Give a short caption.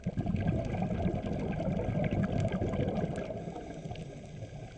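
Scuba diver breathing through a regulator underwater.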